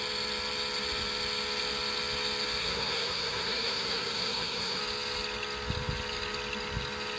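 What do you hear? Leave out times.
A couple of clicks.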